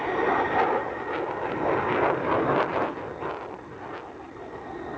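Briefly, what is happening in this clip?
Jet noise from a Sukhoi Su-37 fighter's twin turbofan engines as it manoeuvres overhead.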